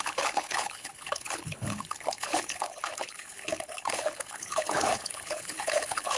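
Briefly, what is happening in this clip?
Hands squeezing and stirring soaked dirt chunks in a plastic basin of frothy water.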